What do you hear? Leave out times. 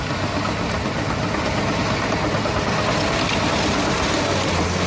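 Caterpillar D5G LGP crawler dozer's diesel engine running under load as it pushes dirt.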